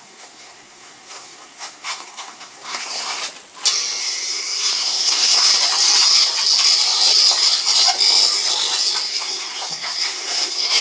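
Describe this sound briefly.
Two Shiba Inu puppies play-wrestling on a laminate floor.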